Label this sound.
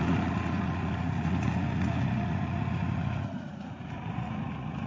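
tractor engine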